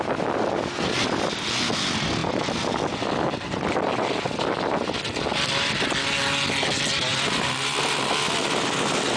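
Wind noise on the microphone over off-road vehicles driving on sand. About five and a half seconds in, a quad bike's engine note is heard steadily for a couple of seconds.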